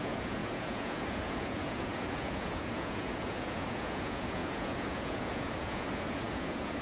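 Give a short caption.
Iguazu Falls: the steady, unbroken rush of many large cascades of water plunging into a gorge.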